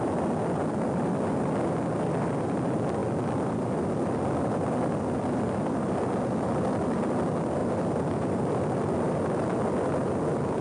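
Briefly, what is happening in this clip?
Saturn V rocket's engines firing at liftoff: a loud, steady rushing noise that holds without letup.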